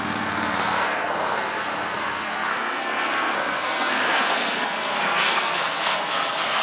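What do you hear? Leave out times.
Boeing 737-800 jet airliner on final approach, its CFM56-7B turbofan engines passing close by.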